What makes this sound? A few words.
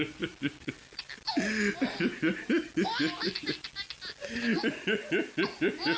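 laughter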